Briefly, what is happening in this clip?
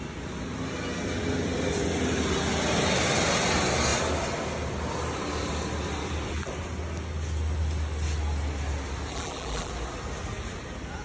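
Road traffic with a steady low rumble, and two short car-horn toots.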